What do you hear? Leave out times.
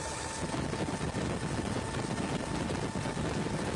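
Steady aircraft engine noise.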